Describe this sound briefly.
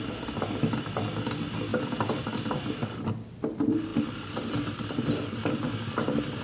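Toy AEG Lavamat washing machine.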